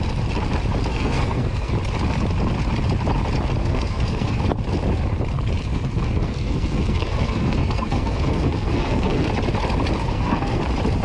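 Wind rushing over the microphone together with the rolling tyre noise and rattle of a mountain bike at speed on a descent. Near the end the noise drops and a voice begins.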